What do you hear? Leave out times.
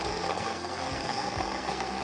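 Countertop electric blender running steadily, blending yogurt, banana, walnuts and ice cubes into a thick lassi.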